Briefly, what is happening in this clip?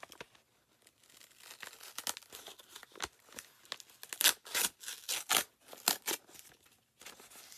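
A paper mailing envelope being torn open by hand.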